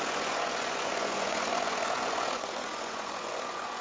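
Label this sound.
bowl chopper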